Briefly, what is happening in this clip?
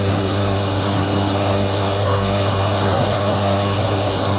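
CNC bridge saw's water-cooled diamond blade cutting along a stone slab.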